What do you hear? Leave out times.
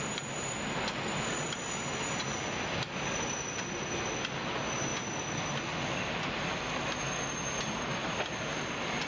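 Automatic rotary bottle washing machine running.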